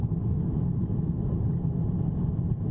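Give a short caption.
Steady low cabin roar inside a Boeing 777-300ER in its climb: airflow along the fuselage and its GE90-115B engines at climb thrust, heard through the cabin window.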